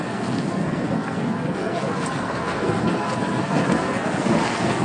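Wind buffeting the microphone: a steady, rough, rumbling rush that swells and eases unevenly throughout.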